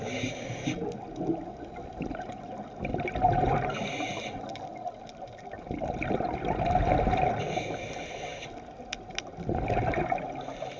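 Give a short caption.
Scuba diver's breathing heard underwater.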